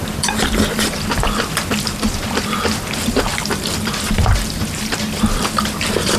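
Wooden chopsticks and a wooden spoon mixing and lifting thin wet noodles in a ceramic bowl: a steady run of small clicks and wet squelches, with one louder knock a little over halfway.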